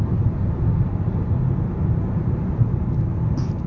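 Cabin noise of a 2018 Hyundai Elantra cruising at about 51 mph in sixth gear: a steady low rumble of the engine at about 1,800 rpm and tyres on the road, heard from inside the car.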